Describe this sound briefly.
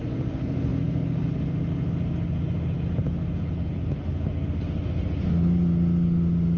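Log truck's diesel engine running under way, heard inside the cab.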